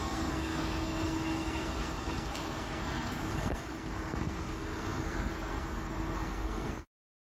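Electric locomotive running along the station track and moving away: a steady rumbling hum with a faint steady tone, slowly fading. A sharp click comes about three and a half seconds in, and the sound cuts out abruptly near the end.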